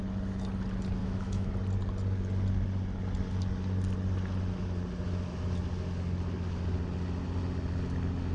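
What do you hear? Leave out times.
Low steady drone of a boat engine running nearby, its pitch shifting a little now and then.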